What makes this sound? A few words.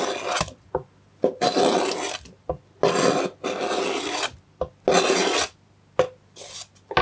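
knife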